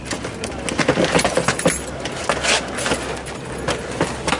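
Lumber frame carrying a strapped, wrapped cactus knocking and scraping as it is hauled over the ground, with irregular clattering knocks.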